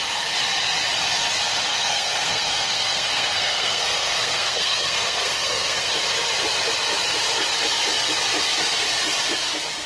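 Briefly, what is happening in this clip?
Narrow-gauge Kerr Stuart 0-6-2T steam locomotive No. 12 Joan working with a steady hiss.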